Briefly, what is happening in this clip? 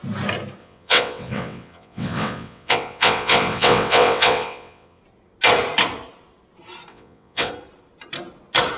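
Hammer striking a steel repair patch panel clamped in a bench vise, forming its edge by hand.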